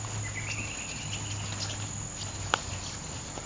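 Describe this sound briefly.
Steady high-pitched drone of crickets chirping, with scattered light clicks and taps and stretches of low rumbling in the background.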